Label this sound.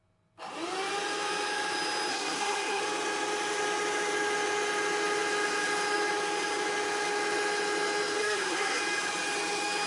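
handheld vacuum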